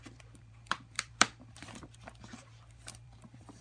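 Paper gift bag crinkling and rustling as hands reach into it, with a few sharp crackles in quick succession about a second in.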